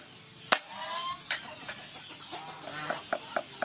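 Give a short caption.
Cleaver chopping garlic on a thick round wooden chopping block: a couple of single knocks.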